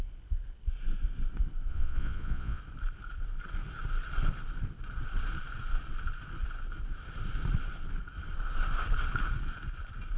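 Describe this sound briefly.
Wind buffeting a helmet-mounted camera's microphone while skiing downhill, with skis hissing and scraping over snow.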